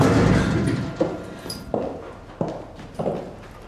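Footsteps on a hard floor in a quiet room, about one step every two-thirds of a second, after a heavier thump at the start.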